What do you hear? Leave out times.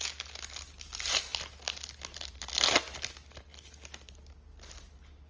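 A Topps Gallery baseball card pack's wrapper being torn open and crinkled by hand. It starts with light handling clicks.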